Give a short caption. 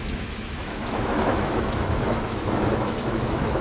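Heavy rain falling steadily.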